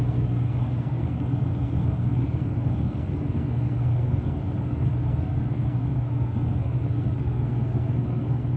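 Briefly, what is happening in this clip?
Top-load washing machine spinning a load of towels in its drum: a steady low motor hum with a few steady tones above it, unchanging throughout.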